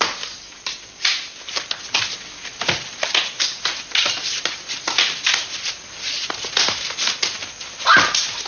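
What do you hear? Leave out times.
Rattan eskrima sticks clacking against each other and against padded armor in full-contact sparring.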